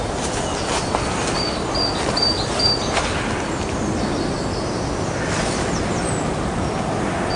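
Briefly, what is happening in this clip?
Woodland ambience.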